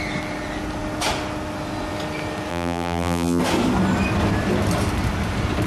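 Mechanical, machine-like sound: a steady low hum with a few sharp metallic clicks, then a louder grinding rumble swelling up about three and a half seconds in and running on.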